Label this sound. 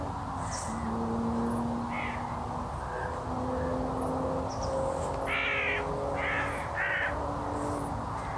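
crow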